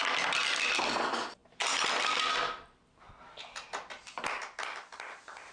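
Two loud rushing bursts of noise, about a second each, then a quick run of clicks and clatters of small wooden pieces knocking onto a tabletop, dying away.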